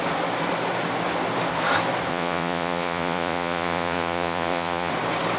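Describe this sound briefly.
Hands working the gears of an opened tape drive's loader mechanism.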